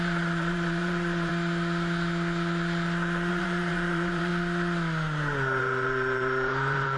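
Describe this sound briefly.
Electric motor and propeller of an RC Cessna 182 floatplane running with a steady hum heard from on board, over rushing airflow.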